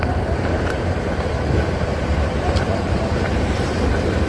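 Steady low rumble of idling vehicles and street traffic, with a few faint clicks.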